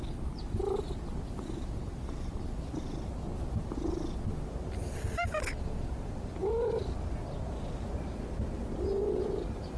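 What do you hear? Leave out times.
A stray cat purring steadily while it is stroked by hand.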